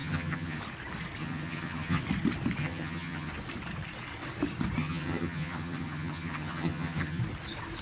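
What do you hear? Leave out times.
Pedal-powered water bike moving over a lake: water churning and lapping around it.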